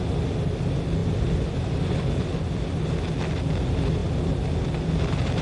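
Steady road and engine noise from a car cruising on an expressway, heard from inside the cabin as a continuous low rumble.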